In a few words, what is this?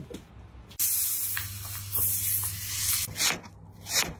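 aluminium foil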